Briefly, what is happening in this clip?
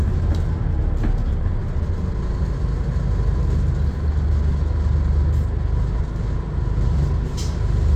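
Scania N230UD double-decker bus heard from inside on the upper deck while under way: a low diesel engine drone with road noise.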